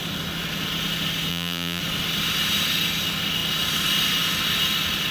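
Claas Mercator combine harvester running steadily while harvesting: a constant low hum under an even mechanical hiss, a little louder in the second half.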